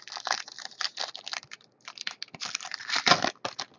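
Foil wrapper of a trading-card pack crinkling and tearing as it is opened by hand, in irregular bursts with a short pause about two seconds in.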